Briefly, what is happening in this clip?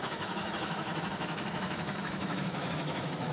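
Steam locomotive 3801, a streamlined 4-6-2 Pacific, working hard under load.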